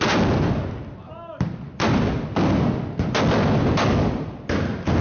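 Black-powder arquebuses fired with blank charges, about seven loud shots at irregular intervals, each leaving a long echo in the street. Shouting voices are heard faintly between shots.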